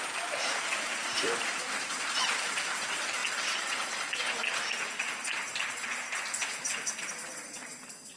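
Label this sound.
applause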